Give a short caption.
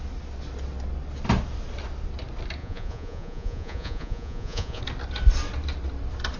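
Typing on a computer keyboard: scattered, irregular keystrokes over a steady low hum.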